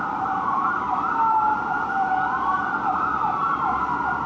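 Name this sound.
siren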